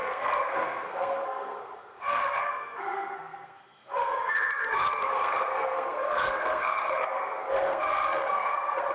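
Several dogs barking and howling over one another in a loud, continuous din, with brief lulls about one and a half and three and a half seconds in.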